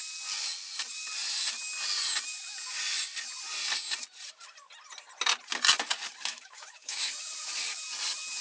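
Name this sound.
hand saw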